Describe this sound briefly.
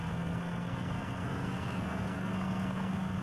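A vehicle engine idling with a steady low hum under a constant rush of noise.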